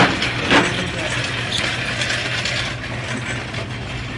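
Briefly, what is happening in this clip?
Candle jars being picked up and set down.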